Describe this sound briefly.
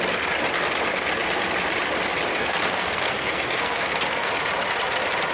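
Old Al-Ghazi tractor's engine running with its front-mounted wheat reaper working, a loud, steady mechanical noise with no pauses.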